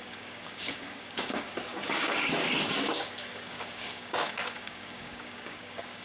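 Rummaging through game boxes and clear plastic figurine trays: rustling with a few sharp clicks and knocks, busiest about two to three seconds in, then a pause with only room noise.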